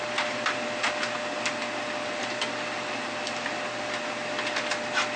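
Scattered light clicks and taps, irregularly spaced, from a keyboard and its cable being handled and plugged into the Macintosh SE/30. Under them runs the steady hum of the running computer.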